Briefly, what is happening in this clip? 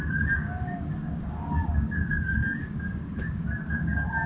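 Night-time countryside animals calling: a continuous chorus of short, whistle-like notes, with a few lower, arched notes here and there, over a steady low rumble.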